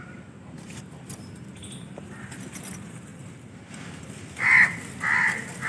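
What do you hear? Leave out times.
An animal calling: one short call.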